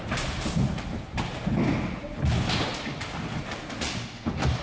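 Irregular thuds of several people's feet hitting a wooden gym floor during fast judo throw-entry drills against rubber resistance bands. There are a dozen or so thuds, the loudest about two and a half seconds in.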